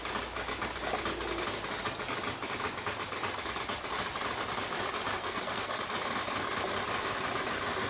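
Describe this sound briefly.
Backpack sprayer's pump running steadily with a fast, even rattle, while disinfectant hisses out of the spray wand.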